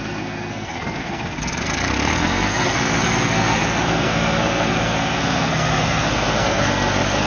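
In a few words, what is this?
tractor engine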